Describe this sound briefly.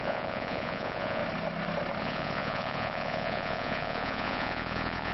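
Nissan light truck's engine running at low speed as it rolls down a gravel driveway, growing louder as it approaches and passes close by, with tyres crunching on the gravel.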